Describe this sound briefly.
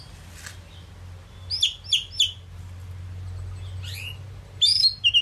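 Asian pied myna singing.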